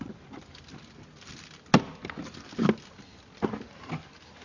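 Plastic retaining clips popping out as the Audi Q7's trim panel under the glovebox is pulled down by hand: several sharp plastic snaps and knocks, the loudest about two seconds in.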